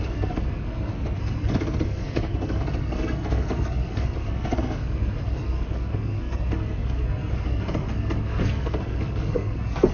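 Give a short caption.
John Deere 8RX tracked tractor's engine running steadily under load, heard from inside the cab.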